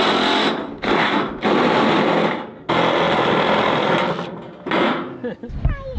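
Cordless drill-driver driving screws through corrugated metal roofing sheet into a wooden frame, in about five runs that each last from under a second to over a second, with short gaps between.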